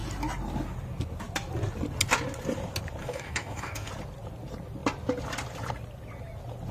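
A cow being milked by hand: irregular squirts of milk striking the pail, with a faint low rumble that dies away about half a second in.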